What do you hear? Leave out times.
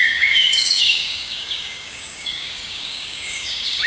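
Small songbirds singing.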